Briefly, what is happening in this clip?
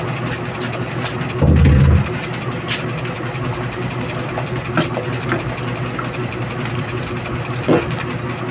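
Steady low machine hum.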